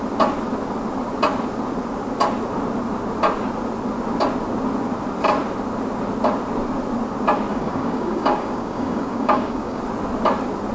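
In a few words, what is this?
clock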